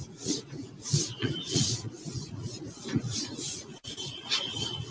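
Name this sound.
board eraser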